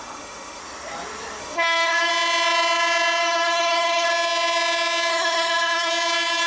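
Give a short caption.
12-car EMU suburban local train sounding its horn in two long blasts as it approaches at speed without stopping.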